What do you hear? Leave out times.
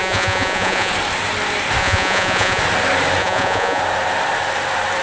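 O gauge model trains running on the layout's track: a steady rumble of wheels and locomotive motors.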